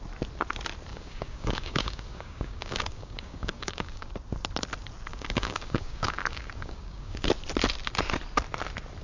path of seasons, meadow, piramida - frozen snow, paper
winter, snow, ice, trees breaking, train ...
Maribor, Slovenia, 3 February 2014, ~17:00